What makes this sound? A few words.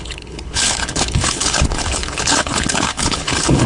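foil wrapper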